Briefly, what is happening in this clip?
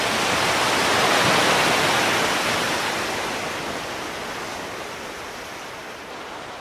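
Ocean surf washing onto a sandy beach.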